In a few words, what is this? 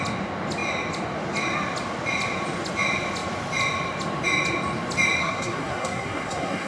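train bell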